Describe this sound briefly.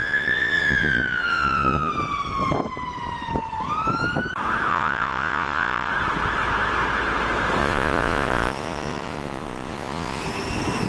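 Emergency vehicle siren: a long falling wail.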